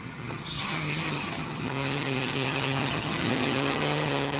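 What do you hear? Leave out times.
Subaru WRX STI rally car driven hard on a gravel stage: its turbocharged flat-four engine climbs in pitch through the gears, drops at each shift, and passes by. After a break it is heard again, coming up the road and revving hard through the shifts.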